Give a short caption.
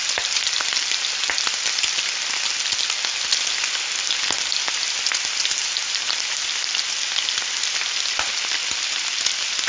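An egg frying in a cast-iron skillet: a steady sizzle with frequent small pops and crackles.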